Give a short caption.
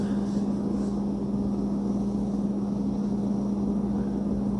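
Steady low hum of room tone, with a few faint light clicks scattered through.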